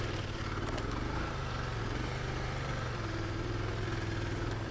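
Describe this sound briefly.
Off-road motorcycle engine running hard under load in deep sand, its pitch rising and falling again and again as the throttle is worked to keep momentum.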